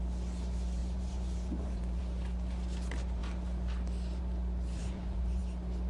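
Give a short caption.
Whiteboard being wiped and written on.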